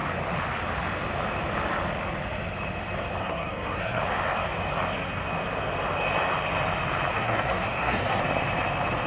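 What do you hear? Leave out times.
Turbine helicopters flying low past: steady rotor noise with a high turbine whistle.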